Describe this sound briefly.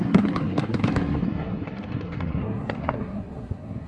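Fireworks display finale.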